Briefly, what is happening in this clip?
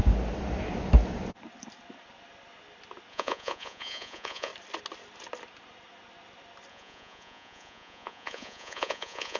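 Hands squeezing and kneading ground venison-and-pork meat in a plastic tub, working in summer sausage seasoning: a run of quiet, irregular sticky squishes and small clicks.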